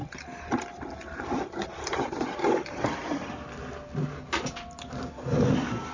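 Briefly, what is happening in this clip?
Close-miked chewing of soft chocolate cake: irregular wet mouth clicks and smacks.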